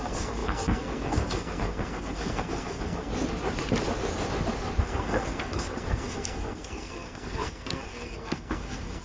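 Three-week-old puppies nursing from their mother dog: irregular small wet smacks and clicks of suckling, with breathy dog panting.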